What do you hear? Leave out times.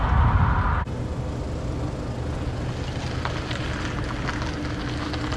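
A car's tyre and engine noise on the road fades.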